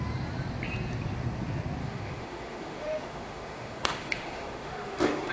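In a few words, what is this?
baseball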